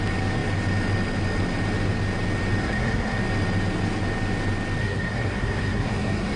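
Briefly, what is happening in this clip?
Aircraft engine noise heard from inside the cabin: a steady loud drone with a low hum and a few constant high-pitched whines.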